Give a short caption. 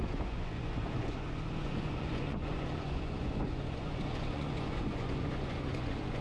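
Yamaha NMAX scooter's single-cylinder engine and CVT running on the move, with wind rushing over the microphone.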